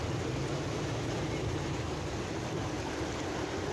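Steady rush of churning, muddy water as the Bono tidal bore surges past.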